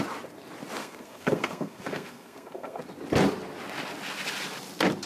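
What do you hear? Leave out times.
Irregular knocks and thumps of someone moving about inside a caravan: footsteps on the hollow floor and bumps of the fittings.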